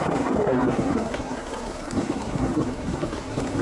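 Rain ambience with a roll of thunder that swells in at the start and slowly fades away over the next few seconds.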